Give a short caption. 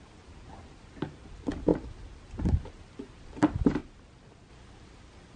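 A cat's paws batting and thumping on a carpeted wooden scratching ramp.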